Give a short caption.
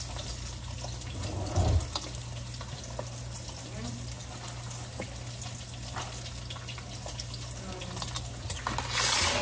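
Hands peeling shrimp tails over a glass baking dish: faint scattered clicks against a steady low hum.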